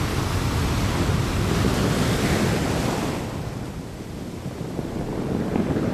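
Surf washing onto a sandy beach: a rush of noise that swells for about three seconds, falls away, then builds again with the next wave.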